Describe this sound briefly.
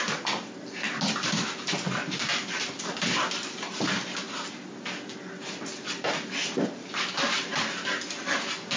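A dog panting and whimpering during rough play, with many short scuffing clicks throughout.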